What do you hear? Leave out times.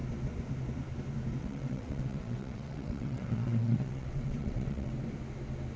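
Cabin noise of a city bus under way.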